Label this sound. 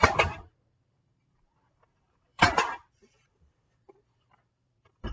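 nail gun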